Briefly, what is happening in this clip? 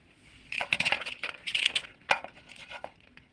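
Chopped rat-tail radish pods (mongray) being stirred and let fall by hand in a metal bowl: light rustling and clinking in two short spells.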